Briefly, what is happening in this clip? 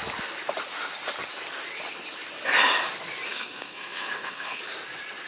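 Steady high-pitched chorus of summer insects.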